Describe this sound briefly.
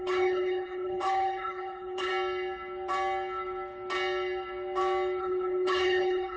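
Small 230 kg church bell ringing.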